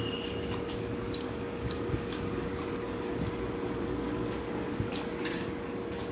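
Fingers mixing rice and curry on a steel plate, with soft wet squishing and small clicks; a handful is taken into the mouth near the end. A steady hum runs underneath.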